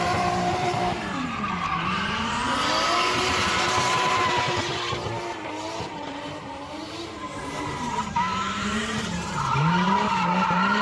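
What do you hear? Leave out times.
Lexus IS300 drift car sliding in circles.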